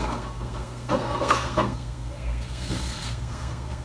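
A few faint taps and light knocks of kitchen utensils and bowls being handled on a table, over a low steady hum.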